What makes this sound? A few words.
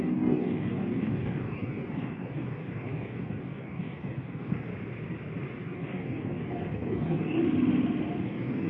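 train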